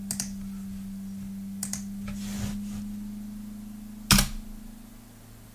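Soft clicks from a computer keyboard and mouse as a command is entered, with one sharp click about four seconds in, over a steady low hum.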